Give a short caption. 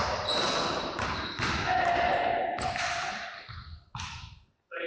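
People's voices with repeated thuds.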